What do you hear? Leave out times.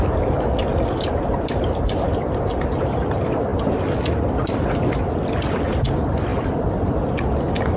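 Two people eating.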